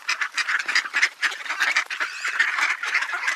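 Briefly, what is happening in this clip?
Ducks calling, a continuous chatter of calls mixed with a dense patter of small ticks.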